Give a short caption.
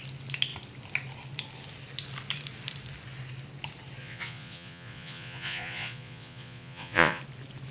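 A yeast-dough beignet frying in hot oil in a pan.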